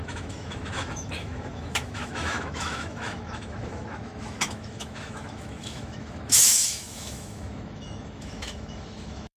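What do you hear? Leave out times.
Bus diesel engine running, heard from inside the cabin, with scattered small clicks and rattles.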